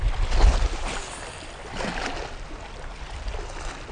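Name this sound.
wind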